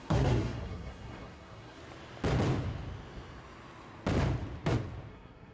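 Coloured aerial firework shells bursting: four sharp bangs, each trailing off in an echoing rumble, the last two about half a second apart.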